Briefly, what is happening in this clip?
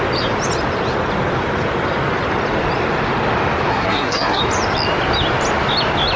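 Steady rush of water spilling through the pond's dam.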